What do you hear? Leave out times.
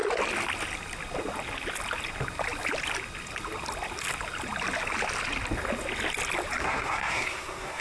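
Kayak paddle strokes dipping and splashing in river water beside a small Sun Dolphin sit-on kayak.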